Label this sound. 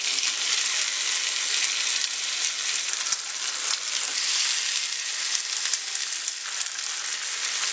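food sizzling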